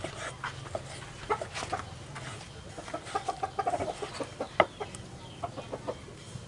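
A kitchen knife slicing raw chicken breast on a wooden chopping block, with repeated sharp taps of the blade on the wood. Chickens cluck in the background, most clearly around the middle.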